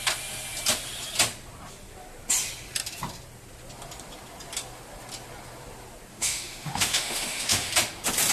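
Automatic PCB loader and conveyor with pneumatic cylinders running: irregular mechanical clacks and knocks, short hissing bursts of air, and a faint steady hum.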